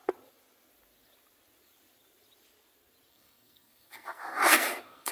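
A pig's noisy breaths close to the microphone, twice near the end and loud. Before that there is a single click about a third of a second in, and otherwise only faint background.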